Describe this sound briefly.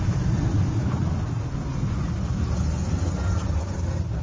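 Many motorcycle engines running together in a mass ride, a continuous low drone with no break.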